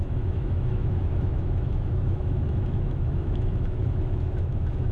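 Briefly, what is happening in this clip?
Laden Western Star tipper truck cruising at highway speed, heard from inside the cab: a steady low engine drone and road rumble with a faint constant hum over it.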